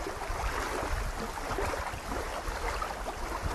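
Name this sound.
waves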